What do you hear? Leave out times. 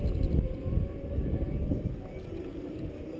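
Segway's electric drive whining.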